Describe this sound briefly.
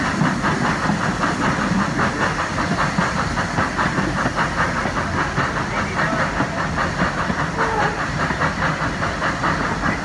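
1901 NA class 2-6-2 tank locomotive No. 6 working along a narrow gauge line: a steady, fast rhythm of exhaust beats with steam hissing, over the clatter of carriage wheels on the rails.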